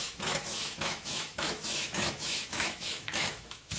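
Scissors cutting through brown pattern paper along a curved line, a steady run of crisp snips about three a second.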